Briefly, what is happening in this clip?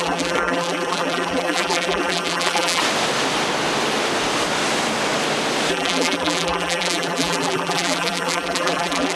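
Steady rush of choppy surf and wind-blown water, with the drone of boat outboard motors running underneath.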